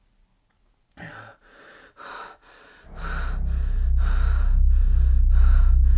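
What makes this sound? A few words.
breathing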